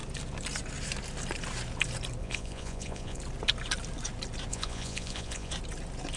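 Chewing and biting close to the microphone as a jerk chicken burrito and loaded nacho chips are eaten, with scattered small clicks over a low steady hum.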